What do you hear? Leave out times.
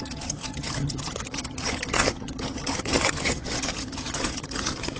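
Interior noise of a moving subway car: a steady running rumble with frequent crackling clicks and rattles.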